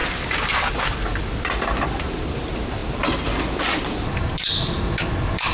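Light clinks and taps of chopsticks on metal pans and bowls as food is served, with a few sharper clicks about four and a half seconds in.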